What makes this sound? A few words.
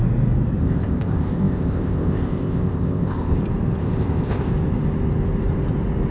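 harbour noise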